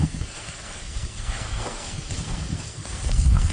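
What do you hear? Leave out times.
Rustling and crunching of tall weeds and dry thistles as a dog and a person on foot push through overgrown vegetation.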